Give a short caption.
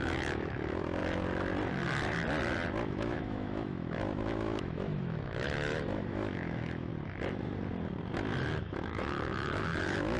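YCF pit bike's single-cylinder four-stroke engine being ridden hard, its revs rising and falling again and again through throttle and gear changes. Short knocks and clatter come from the bike over the bumps.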